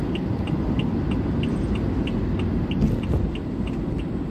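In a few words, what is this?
car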